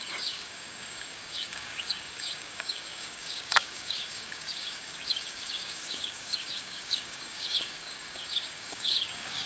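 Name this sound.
birds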